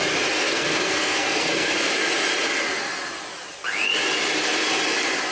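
Electric hand mixer beating thick cake batter in a bowl, a steady motor whir. It dies down about three and a half seconds in, then spins back up with a short rising whine.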